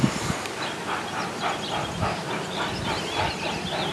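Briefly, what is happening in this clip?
Distant Arcade & Attica No. 18, an Alco 2-8-0 Consolidation steam locomotive, chuffing in an even beat, faint under birds singing close by.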